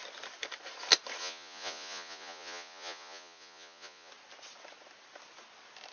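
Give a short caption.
Rustling of a backpack, straps and clothing as a pack is shouldered and adjusted.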